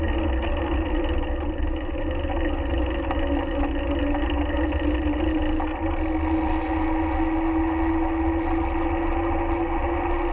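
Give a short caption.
Ride noise of a road bicycle heard from a frame-mounted action camera: constant wind rumble on the microphone and tyres rolling on asphalt.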